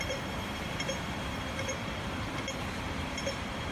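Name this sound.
crossing signal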